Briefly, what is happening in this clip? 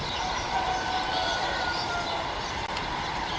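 Outdoor ambience from the stork nest camera's microphone.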